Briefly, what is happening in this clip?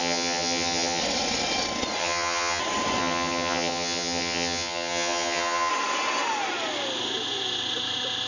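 Homebuilt turbocharger turbojet being started with a leaf blower forcing air into its compressor: a loud steady rush with a high turbine whine, during a hot start that leaves the fan red hot.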